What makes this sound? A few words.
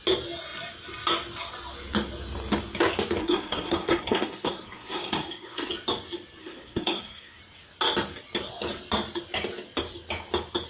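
spoon in saucepan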